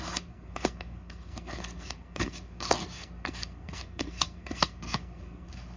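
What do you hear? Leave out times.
Plastic takeout containers, lids and a spoon being handled.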